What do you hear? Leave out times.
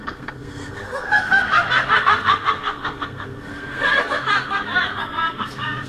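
Evil disembodied laughter in several bouts of quick, repeated voiced pulses, over a steady low hum.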